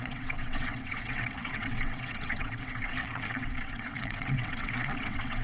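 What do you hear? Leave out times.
Water splashing and rushing against a K1 racing kayak as it is paddled, steady throughout with a couple of brief louder splashes.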